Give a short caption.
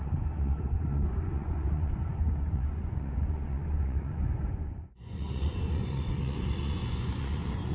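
Jet airliner climbing away, a low rumble.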